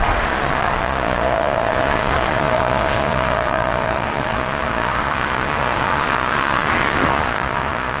Poteries, Strasbourg, France - Autoroute A351
enregistrement réalisé par l'atelier périscolaire SON de la maille Jacqueline (par Imen et Aliyah)
24 March 2014